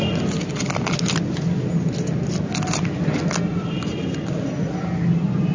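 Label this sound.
candy wrapper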